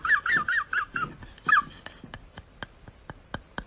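A dog whining in a high, wavering pitch that fades out a little under two seconds in, followed by faint, regular ticks about four a second.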